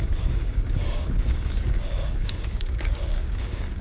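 Downhill mountain bike riding fast over a bumpy dirt singletrack: a steady rumble of wind buffeting the mounted camera's microphone mixed with tyre and frame rattle, with a few sharp clicks about two and a half seconds in.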